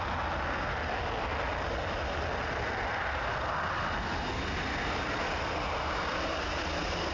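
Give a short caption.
Panavia Tornado's twin RB199 turbofans roaring on an afterburner takeoff, with a heavy deep rumble.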